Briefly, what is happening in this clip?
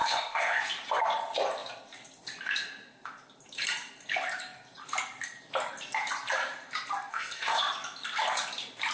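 Water being splashed and sloshed by hand in a series of irregular splashes, drips and trickles.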